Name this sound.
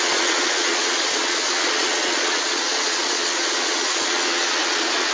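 floodwater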